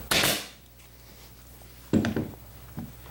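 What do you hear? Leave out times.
Pneumatic upholstery staple gun firing single staples into a fabric cover on a wooden chair frame.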